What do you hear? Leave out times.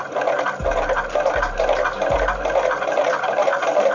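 Motorcycle flywheel alternator rigged as a generator, spinning through its gear drive with a steady whirring rush.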